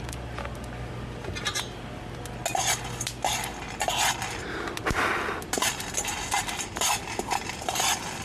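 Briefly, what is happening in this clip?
Coffee beans being stirred around a metal pan.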